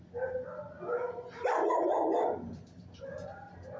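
Dog barking: two shorter pitched barks in the first second or so, then one loud bark about a second long near the middle.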